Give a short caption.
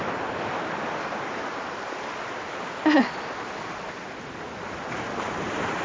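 Ocean surf washing onto a beach: a steady rushing noise that swells and eases.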